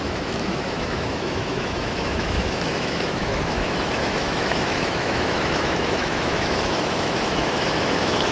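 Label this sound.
river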